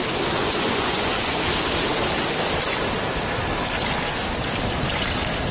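Steady wind noise on the microphone over sea water washing, with a few light splashes from a swimmer's kicking feet.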